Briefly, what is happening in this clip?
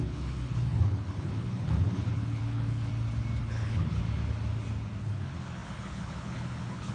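Car engine and road noise, a steady low drone whose pitch rises and falls several times.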